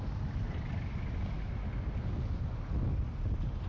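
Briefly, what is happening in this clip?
Loud wind rumble on the microphone of a camera mounted on a moving car, with steady road noise underneath.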